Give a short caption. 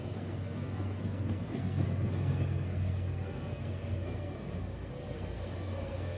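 E491 series electric track-inspection train, with a Maya 50 clearance-measurement car in its consist, running past on the rails.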